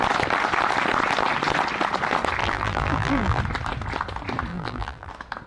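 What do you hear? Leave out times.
Applause from a crowd of guests.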